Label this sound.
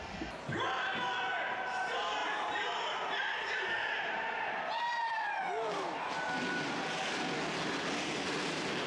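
race cars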